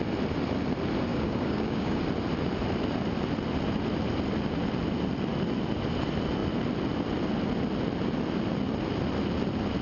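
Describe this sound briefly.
Suzuki V-Strom 1000 motorcycle riding at a steady speed, heard from a camera mounted on the bike: a constant rush of wind and road noise mixed with its V-twin engine.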